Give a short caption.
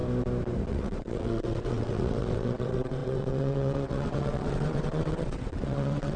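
Yamaha R6 sport bike's inline-four engine pulling hard under acceleration, its pitch climbing and dropping back several times as it shifts up through the gears, heard from the rider's position with a low wind rumble underneath.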